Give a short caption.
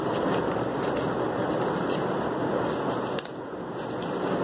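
Craft paper being folded and pressed by hand on a table, with light scattered paper crackles.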